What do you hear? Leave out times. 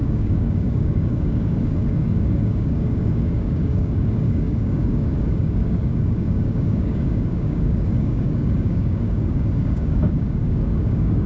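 Steady low rumble of airflow and the CFM56 engines heard inside the cabin of a Boeing 737-800 on descent.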